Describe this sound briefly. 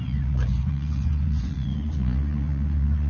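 A steady low hum, like a motor or engine running at a distance.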